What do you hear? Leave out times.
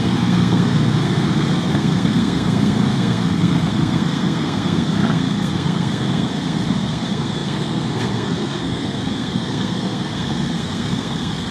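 Steady outdoor background noise.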